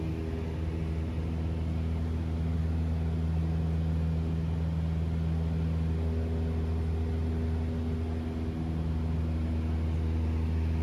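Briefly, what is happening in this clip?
Cessna 172's piston engine and propeller running steadily at climb power just after takeoff, a constant low drone heard inside the cabin, with only slight swells in loudness.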